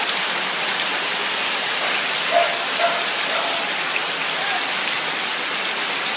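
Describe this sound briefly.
Steady hiss of heavy rain falling during flooding.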